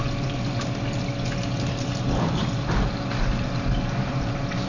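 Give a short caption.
Reef aquarium water circulation: water steadily pouring and trickling, over a low steady hum.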